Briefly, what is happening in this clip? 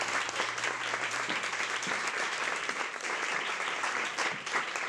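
Audience applauding.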